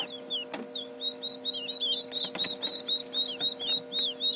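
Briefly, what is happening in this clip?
Quail chicks peeping.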